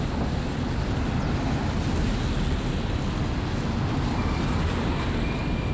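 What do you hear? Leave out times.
City street traffic on wet pavement: cars and trucks passing with tyres hissing on the wet road over a steady low rumble.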